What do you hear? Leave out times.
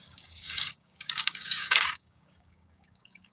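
Irregular short bursts of scraping, crunching and splashing from handling on wet gravel at the water's edge.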